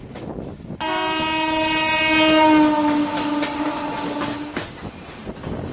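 Indian Railways locomotive horn sounding one long blast of nearly four seconds, starting abruptly about a second in, as a passenger train passes at speed on the adjacent track. After the horn stops, the passing coaches' wheels clatter over the rail joints.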